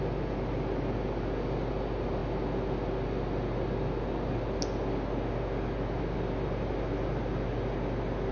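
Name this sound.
machine hum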